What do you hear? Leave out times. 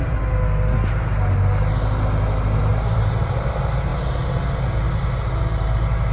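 Liebherr excavator's diesel engine running steadily under hydraulic work, its tone dipping and rising a few times as the boom and felling head work.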